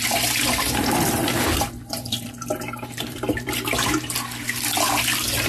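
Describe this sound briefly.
Kitchen tap water running in spells into a plastic basin in a stainless steel sink as amaranth greens are rinsed, with splashing and sloshing between the spells. A steady low hum sits underneath.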